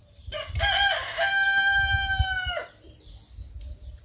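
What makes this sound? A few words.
rooster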